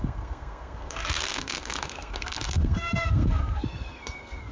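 A cat meowing twice: a first meow about three seconds in, then a longer, drawn-out one that falls in pitch and holds. Before them comes a burst of rustling and crunching.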